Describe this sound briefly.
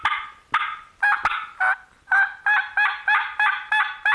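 Diaphragm mouth call imitating a wild turkey hen. It opens with irregular sharp, raspy cutting notes.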